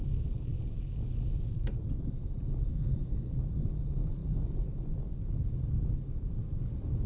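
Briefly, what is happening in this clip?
Wind buffeting the microphone over a steady low rumble, as from a camera on a moving bicycle.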